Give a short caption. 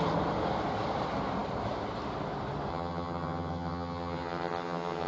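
Union Pacific diesel locomotive running with a steady engine drone.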